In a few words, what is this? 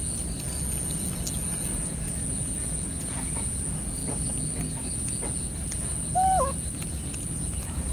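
monkey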